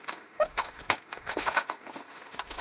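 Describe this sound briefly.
A cardboard shipping box being handled and opened: faint, scattered taps, scrapes and crinkles of cardboard and packing tape.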